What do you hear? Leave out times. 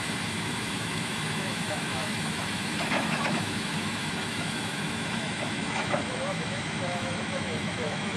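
Steam locomotive venting steam in a loud, steady hiss as it rolls slowly past.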